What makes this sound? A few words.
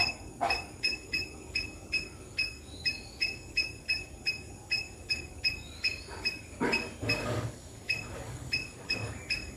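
animal calls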